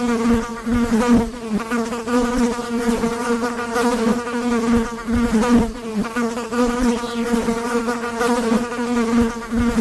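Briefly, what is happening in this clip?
A fly buzzing.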